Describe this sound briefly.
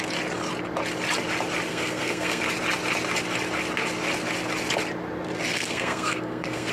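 Eggs beaten by hand with a wooden spoon in a mixing bowl of oil and sugar: quick, repeated wet slapping and scraping strokes.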